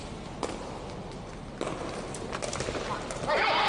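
A few sharp, echoing kicks of a feathered shuttlecock (đá cầu) struck by players' feet. Near the end come loud shouts from players' voices.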